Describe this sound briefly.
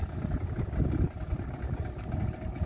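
Fishing boat's engine idling steadily under a low, uneven rumble.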